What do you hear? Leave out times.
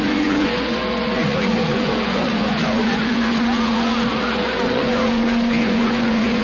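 Icom IC-7300 receiving CB channel 6 (27.025 MHz AM), putting out loud hissing static with steady heterodyne whistles from carriers on the channel.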